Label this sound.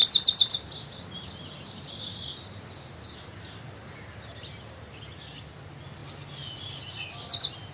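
songbird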